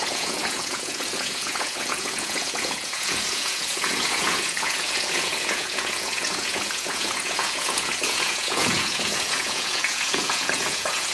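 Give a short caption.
Breaded pork cutlets (tonkatsu) deep-frying in oil in a pan: a steady sizzle and crackle, with a few light knocks of metal tongs as the cutlets are turned.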